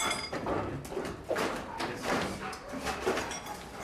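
German shepherd moving about on a concrete floor and tarp: scuffling and a few sharp knocks, with some brief dog-like sounds.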